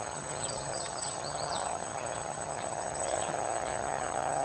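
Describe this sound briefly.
Hoofbeats of a ridden horse moving around a soft sand arena, heard faintly from a distance over a steady outdoor background hiss, with birds chirping now and then.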